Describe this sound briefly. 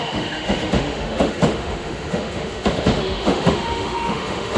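JR West 225 series 100 subseries electric multiple unit gathering speed out of a station, its cars rolling past close by with a steady rumble and repeated sharp clicks of wheels over the rail joints.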